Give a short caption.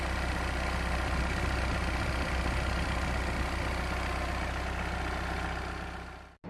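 Yanmar YT347 tractor's diesel engine running steadily, heard up close in the open engine bay.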